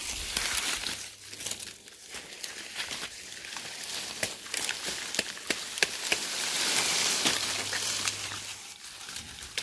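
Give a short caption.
Dry, dead garden plant stalks rustling, crackling and snapping as they are pulled out of the bed by hand and dragged across the dry debris, in irregular bursts with many small cracks.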